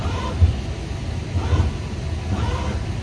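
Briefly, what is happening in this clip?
Low, uneven rumble of wind buffeting the microphone, with faint distant voices coming and going over it.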